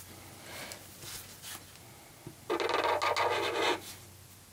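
Black marker drawing a line on paper: mostly near silence, then one scratchy stroke lasting about a second, starting almost three seconds in.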